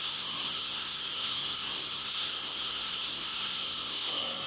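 Shallow mountain stream rushing over stones and pebbles, a steady, even hiss of running water.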